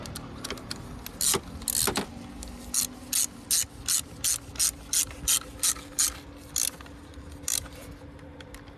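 Socket ratchet wrench clicking as it tightens the nut on a car battery terminal clamp: two louder clicks, then a regular run of about three clicks a second for several seconds, with one last click near the end.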